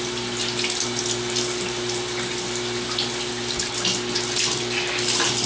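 Kitchen sink faucet running water onto a microfiber cloth held in the stream, with steady splashing as the cloth is wetted.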